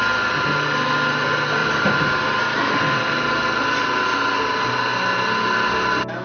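Electric pasta sheeter running: its motor and gear-driven rollers give a steady mechanical whine while egg-pasta dough is fed through, and the whine cuts off near the end.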